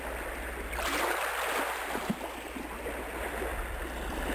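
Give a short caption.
Ocean surf.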